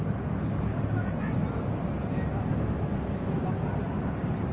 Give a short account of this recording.
recorded on a hill. many sounds carried over water from the other riverbank. fans of a visiting soccer team singing and cheering in a restaurant a few hundred meters away. boats cruising the river. sightseeing helicopter buzzing over city.